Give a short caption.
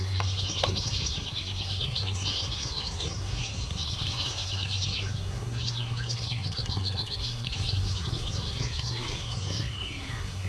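Several garden birds singing and calling.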